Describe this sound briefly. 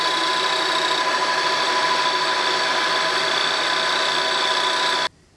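Vertical milling machine running.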